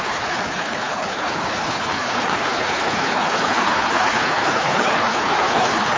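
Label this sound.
traffic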